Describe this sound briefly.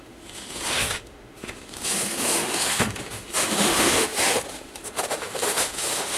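Roll of bitumen roofing felt being handled and rolled back up: stiff crinkling, crackling and scraping in irregular bursts with short quiet gaps.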